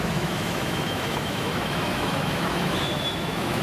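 Steady street traffic noise from vehicle engines running on a waterlogged road.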